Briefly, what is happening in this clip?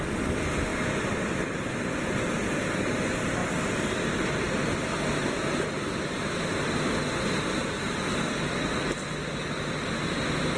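Steady machinery noise in a metal-working factory, with a few faint clicks.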